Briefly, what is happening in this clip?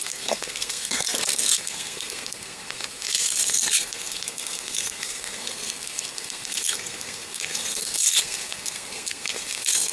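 Knife slicing a small raw onion held in the hand.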